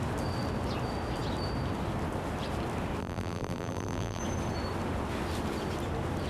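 City street ambience: a steady hum of traffic with a few short, high bird whistles scattered through it.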